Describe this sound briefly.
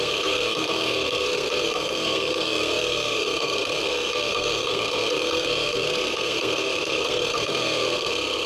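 Homemade 200cc inline-twin Husky engine running steadily at speed, driving a propeller.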